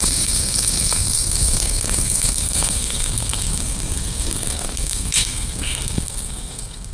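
Dry coconut fronds burning in a big open fire: a steady hiss with frequent sharp crackling pops. The pops thin out and the fire grows quieter over the last few seconds.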